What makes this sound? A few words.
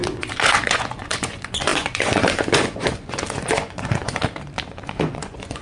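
booster pack wrapper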